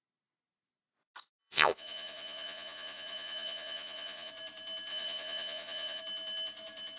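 Countdown timer alarm going off as the timer runs out. A short blip and a quick falling swoop are followed by loud, rapid alarm-clock-style bell ringing that holds steady for about five and a half seconds and then stops.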